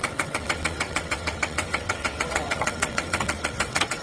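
BMW N55 inline-six running with a loud, rapid metallic knock, about eight knocks a second, the result of being started without priming the oil circuit after an oil filter housing job.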